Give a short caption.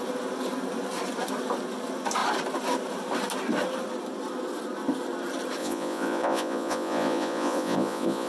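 Saskatraz honeybees buzzing steadily around an open Layens hive. Several sharp knocks and clatters come as the sheet-metal lid is laid over the hive.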